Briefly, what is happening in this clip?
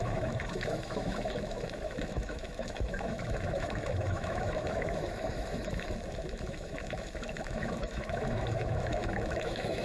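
Muffled water gurgling and sloshing, with scattered small clicks.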